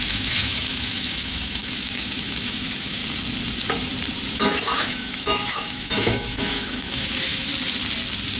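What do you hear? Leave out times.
Shredded potatoes (aloo bhaja) sizzling in oil in an aluminium kadai on a low flame while a metal spatula stirs them, scraping and clinking against the pan.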